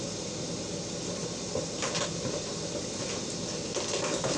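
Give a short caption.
Wine and pan-juice sauce simmering in a stainless steel skillet on the stove: a steady low hiss, with a few short louder bursts of bubbling noise.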